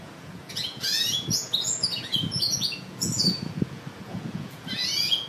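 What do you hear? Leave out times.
A caged mulet (a hybrid finch) singing: short bursts of quick, sweeping twittering notes, phrase after phrase with brief pauses between.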